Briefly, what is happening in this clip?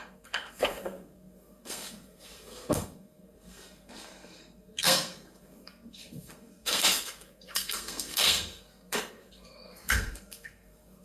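Handling noises: rustling, rubbing and low thumps as a plastic bracket with adhesive pads is pressed and fitted.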